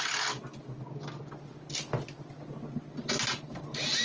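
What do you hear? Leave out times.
Cordless drill/driver driving screws to fasten a window-shade mounting bracket: three runs of the motor.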